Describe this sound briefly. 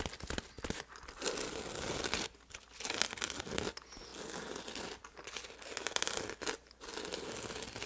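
Fingers and nails scratching and rubbing over a black fabric bag held close to the microphone. The noise comes in irregular bursts with short pauses between strokes.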